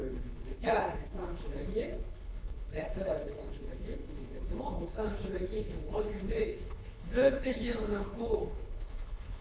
Centre, Ottignies-Louvain-la-Neuve, Belgique - A course of antic history
A course of antic history, in the Agora auditoire.